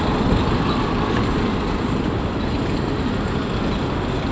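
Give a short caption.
Steady road-traffic noise: a continuous low rumble of passing vehicles with no distinct single engine.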